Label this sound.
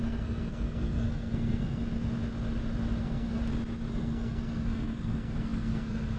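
motorcycle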